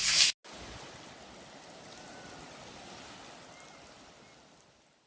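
A loud hiss that cuts off suddenly about half a second in, followed by a steady rush of water, like surf or a stream, that slowly fades away.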